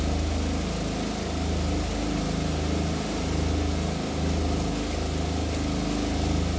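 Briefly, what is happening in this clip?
Air-cooled diesel generator sets (Tsuzumi TDG11000SDV, 10 kVA silent type) running on a test run.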